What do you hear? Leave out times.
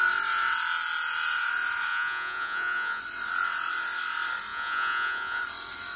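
Homemade disc sander driven by a reused washing-machine motor, grinding metal against its spinning sandpaper disc.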